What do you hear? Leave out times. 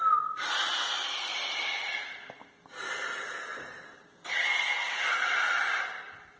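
A man blowing hard through his mouth as if inflating an imaginary balloon.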